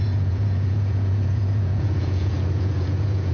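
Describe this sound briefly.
Fishing trawler's engine running steadily, a low drone heard on deck.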